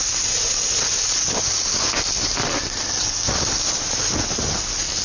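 Steak searing in oil in a frying pan: a steady sizzle, with a few faint ticks over it.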